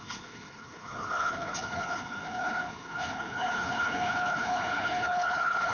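A long, distant wailing tone starts about half a second in, rises slightly, holds a steady pitch for about five seconds and drops away at the end. A few faint clicks come just before it.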